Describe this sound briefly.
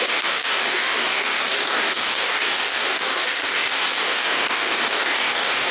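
Campfire crackling: sharp pops scattered over a steady hiss.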